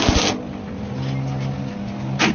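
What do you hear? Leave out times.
Stick (shielded metal arc) welding on a steel square-tube gate frame.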